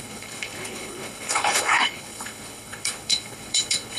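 Handling noise as a MagnetoSpeed Sporter chronograph's bayonet is fitted onto a rifle suppressor: a soft rustle about one and a half seconds in, then a quick series of light metallic clicks and clinks near the end.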